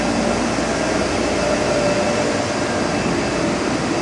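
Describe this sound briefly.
Steady hum of an underground metro platform.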